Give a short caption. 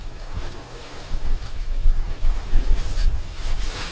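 Irregular rubbing, scraping and knocking as a windshield is worked out of the body of a 1962 Willys wagon, over a steady low hum.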